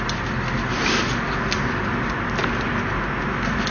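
A few light clicks and taps as a small magnet and 3D-printed plastic bracket parts are fitted by hand, over a steady low hum and hiss.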